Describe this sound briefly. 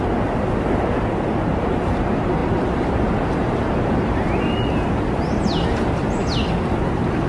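Steady rushing noise of moving water.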